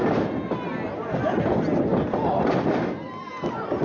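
Wrestling crowd shouting and cheering over sharp slaps and thuds as wrestlers' strikes and bodies land on the ring.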